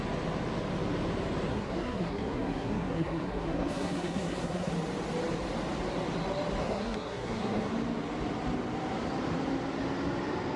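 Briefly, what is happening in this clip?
Keihan electric commuter train pulling away.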